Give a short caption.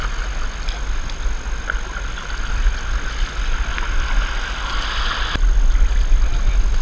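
River in spate rushing around a kayak, with paddle strokes in the water.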